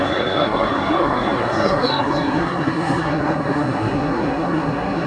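Electric ducted fan of a Dynam Turbojet 550 RC jet in flight, a steady distant whine that drops slightly in pitch about two and a half seconds in.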